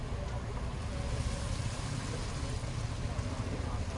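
Spiral-cut potatoes deep-frying in hot oil: a steady sizzling hiss of bubbling oil over a constant low rumble.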